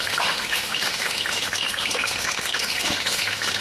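Thick mutton curry cooking down in oil in a pan, a steady dense crackle of small pops and sizzles as it nears the end of cooking.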